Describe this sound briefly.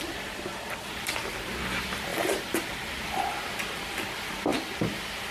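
Eating with the hands: wet chewing and mouth sounds, with scattered sharp clicks and taps from fingers and dishes.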